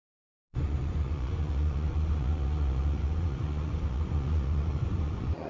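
Bus in motion: a loud, steady low rumble of engine and road noise that starts suddenly and eases a little shortly before the end.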